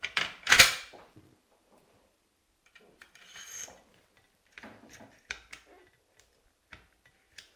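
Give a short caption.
Metal clicks, knocks and sliding sounds as the Vityaz-SN submachine gun is reassembled with the RP-2 charging handle fitted, parts being worked into the receiver. Clusters of clicks come and go.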